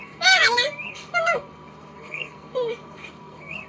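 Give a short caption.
Birds calling.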